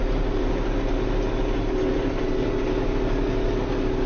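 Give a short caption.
Farm tractor's diesel engine running steadily at a constant pitch, heard from inside the tractor cab as it drives across the field.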